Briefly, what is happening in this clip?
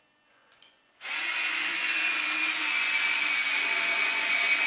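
Cordless drill with a 3/16-inch bit boring pilot holes up into wooden ceiling studs, at a steady speed.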